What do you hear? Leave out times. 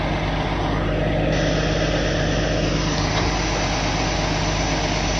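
Heavy-duty tow truck's diesel engine idling steadily.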